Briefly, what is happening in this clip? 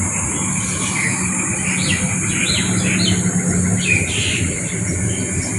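A steady high insect drone and a faint pulsing insect trill.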